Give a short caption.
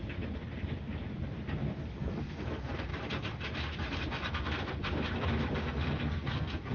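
Automatic car wash heard from inside the car: hanging soft-cloth strips and water spray rushing and slapping over the windshield and body.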